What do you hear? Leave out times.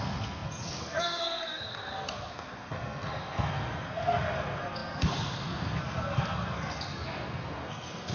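Busy indoor volleyball gym echoing in a large hall: players' voices calling out and chattering over sharp thuds of volleyballs being hit.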